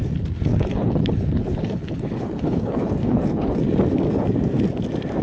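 Bicycle rolling over cracked, weathered asphalt: a steady rumble of tyres on the rough surface with many small rattling knocks from the bumps, and wind buffeting the microphone.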